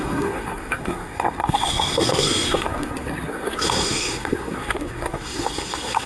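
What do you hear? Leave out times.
Scuba regulator breathing underwater.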